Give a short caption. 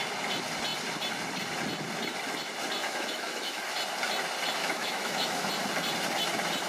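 Kubota DC-105X rice combine harvester running.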